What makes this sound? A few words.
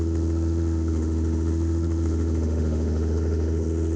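car engine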